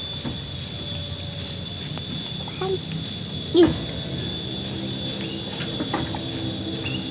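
Steady high-pitched chorus of insects, with a few faint bird chirps and a brief squeak about halfway through. A low hum comes in faintly during the second half.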